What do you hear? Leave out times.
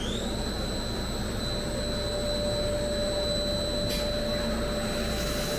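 Syil X7 CNC mill's spindle spinning up with a rising whine that levels off into a steady high whine.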